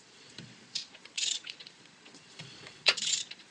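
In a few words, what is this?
ratchet wrench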